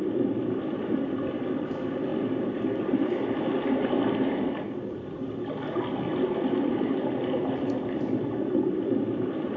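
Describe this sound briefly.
Recorded sound of ocean surf played over the theatre sound system.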